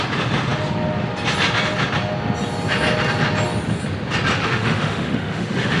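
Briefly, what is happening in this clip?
Double-stack intermodal freight train passing.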